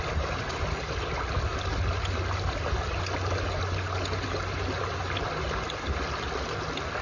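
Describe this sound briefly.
Shallow stream running over rocks: a steady burble and trickle of flowing water.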